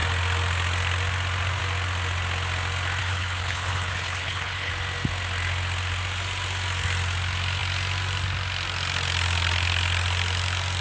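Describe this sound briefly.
Diesel engine of a 2009 Ghazi tractor running steadily under load as it pulls a plough through the field, heard from a distance.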